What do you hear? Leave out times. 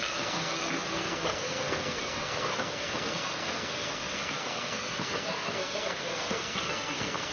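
Steady hiss of a Romney, Hythe and Dymchurch Railway 15-inch-gauge steam train, with faint scattered clicks.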